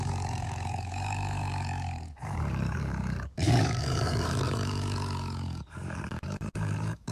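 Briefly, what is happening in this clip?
Tiger roaring in a long series of rough calls with brief breaks between them.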